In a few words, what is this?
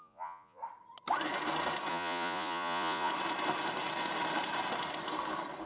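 electric winch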